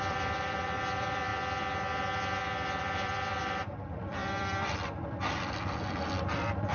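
Fire-breathing calliope's whistle pipes sounding held chords of several steady notes together: one long chord for about four seconds, then three shorter chords with brief gaps. A steady low rumble runs underneath.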